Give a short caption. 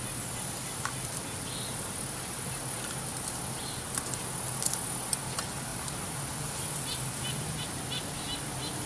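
Steady background noise: a low hum and a high hiss.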